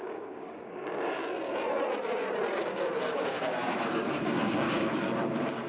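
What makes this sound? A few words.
jet engine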